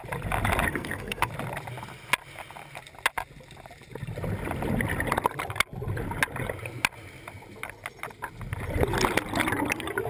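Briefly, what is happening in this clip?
Scuba breathing heard underwater.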